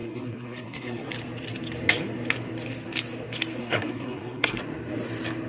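A deck of reading cards being shuffled by hand: an irregular run of short card clicks and soft slaps, several a second.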